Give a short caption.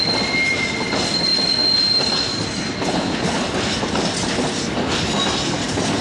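Container wagons of a Class 66-hauled freight train rolling past: a steady rumble of wheels on rail with clicks over the rail joints, and a thin high-pitched wheel squeal that comes and goes several times.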